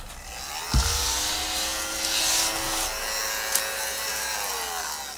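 A small electric motor hums steadily for about four seconds, starting after a thump about half a second in, its pitch rising as it spins up and falling as it winds down near the end.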